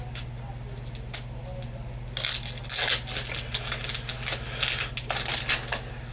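Plastic card wrapping and sleeves crinkling and rustling as trading cards are handled, with small clicks and taps; the rustling comes louder in bursts about two seconds in and again near the end.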